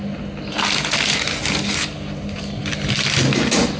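Clear plastic wrapping crinkling in two spells as a plastic armrest is handled and set down on it.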